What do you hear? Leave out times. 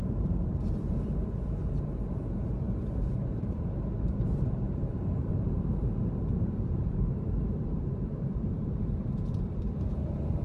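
Steady low rumble of a car driving in city traffic, engine and tyre noise.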